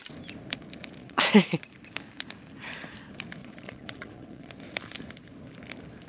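Small campfire of dry sticks and grass crackling, with scattered sharp snaps and light knocks of split firewood being stood beside it. About one and a half seconds in, a short loud cry that falls steeply in pitch.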